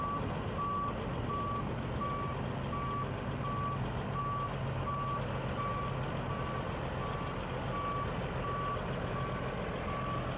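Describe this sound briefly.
Caterpillar 3406 six-cylinder diesel truck engine running steadily.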